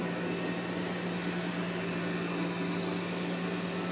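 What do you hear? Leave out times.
Xiaomi Mi robot vacuum running over a rug: a steady hum from its suction fan and brushes.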